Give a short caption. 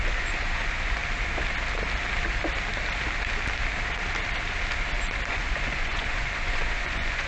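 Steady rain falling, with scattered close drops ticking.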